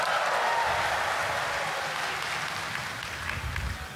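A large audience applauding, fading away over a few seconds, with a few last scattered claps near the end.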